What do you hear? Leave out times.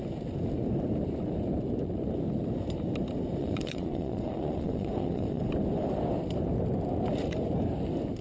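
Mountain bike rolling fast down a gravel and dirt trail.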